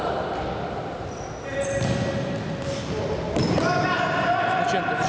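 Futsal ball being kicked and bouncing on the sports-hall floor, echoing in the large hall, with players shouting.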